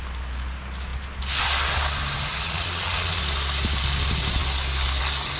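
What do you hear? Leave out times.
Water running from a campground spigot into a plastic bag of cherries.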